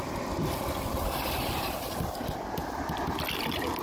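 Wind rumbling on the microphone over water lapping against a kayak hull, with a few light knocks; about three and a half seconds in, a short splash as a snook is lowered into the water for release.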